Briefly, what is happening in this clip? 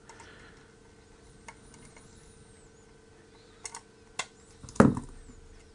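Small metal clicks and taps as M3 nuts and screws are worked onto a printed-circuit-board antenna baseplate by hand and with pliers.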